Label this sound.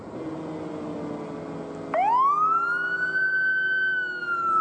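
siren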